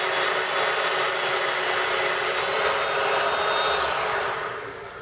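Festool Domino DF500 joiner running as it cuts a mortise in pine, with a steady motor whine, then winding down over the last second or so after it is switched off.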